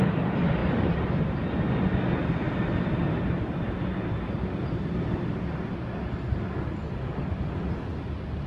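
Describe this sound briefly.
Boeing 747-8's four GEnx turbofan engines at take-off thrust as the jet climbs out and passes by.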